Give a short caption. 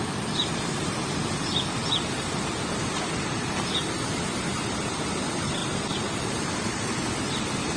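Steady rushing splash of pond aerators spraying water, with a few short, high bird chirps scattered through it.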